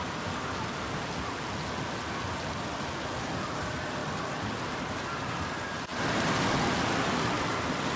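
Steady rushing and splashing of water at a water slide: water running through the slide's runout trough and spray falling. About five and a half seconds in, the sound breaks briefly and comes back louder, and near the end a short falling squeal rises above it.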